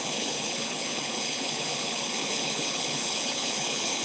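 Steady hiss of a hot-air rework station's nozzle blowing hot air over a surface-mount chip as it is soldered onto a laptop motherboard.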